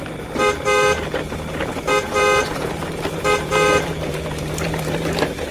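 A horn honking three times in double toots (toot-toot), each pair about a second and a half apart, over a steady low hum.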